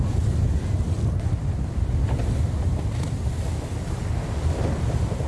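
Strong wind buffeting the microphone, a steady low rumble, over the rush and splash of choppy sea water around a boat under way.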